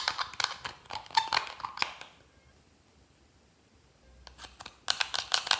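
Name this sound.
eyeshadow scraping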